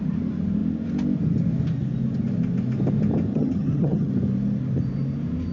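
A steady low engine rumble, like a motor vehicle running nearby, with a few light clicks and taps scattered through the middle.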